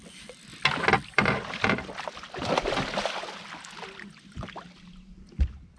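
Water splashing against a fishing boat in two bursts, the second longer, followed by two sharp knocks near the end.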